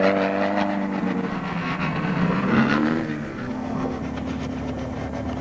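Off-road race car engine running hard as the car passes close by, its pitch dipping and then climbing again about two and a half seconds in. After that comes a steadier, lower engine drone.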